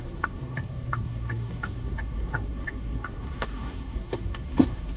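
Hyundai Verna's hazard-light indicator ticking in an even tick-tock, about three ticks a second, stopping after about three seconds. A few sharp clicks follow, the loudest near the end.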